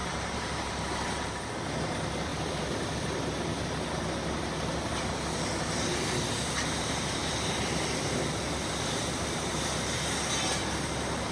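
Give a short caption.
Fire engine's diesel engine running steadily while pumping water to a charged hose line, a low drone with no change in pitch.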